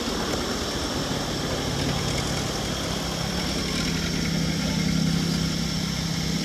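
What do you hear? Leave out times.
Belarus tractor's diesel engine running steadily as it approaches hauling a loaded cassava trailer.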